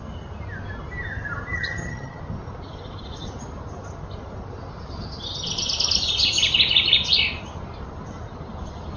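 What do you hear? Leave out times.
Birds calling outdoors.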